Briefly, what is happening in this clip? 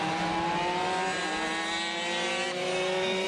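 Tuned Simson two-stroke single-cylinder mopeds racing, engines revving high.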